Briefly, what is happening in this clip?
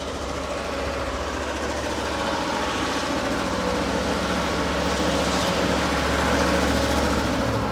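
Heritage diesel locomotive approaching.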